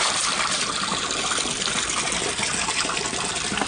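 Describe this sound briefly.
Water running and trickling steadily.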